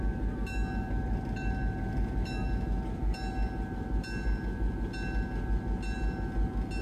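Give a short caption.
Moving excursion train hauled by an EMD GP7 diesel locomotive.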